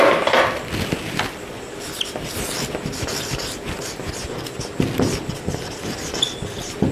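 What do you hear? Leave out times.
Marker pen writing on a whiteboard: a scattering of short strokes and scrapes.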